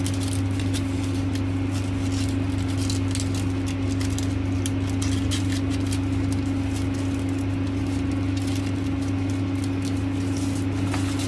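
Satin and glitter ribbon being handled and pulled through braid loops, giving light rustling and scattered small clicks over a steady low hum.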